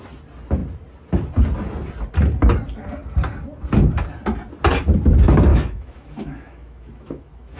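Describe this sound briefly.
Irregular wooden knocks and thumps as a wooden beehive box with frames is handled and set down on a plywood floor.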